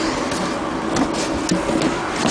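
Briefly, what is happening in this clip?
Handling noise: a run of scattered knocks and clicks as a wooden sewing-machine case is moved and touched.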